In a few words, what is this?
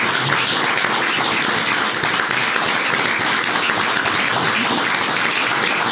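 applause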